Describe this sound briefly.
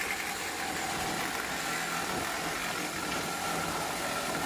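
Cordless power tool cutting through a sheet-metal car body panel: a loud, steady grinding cut with a faint whine.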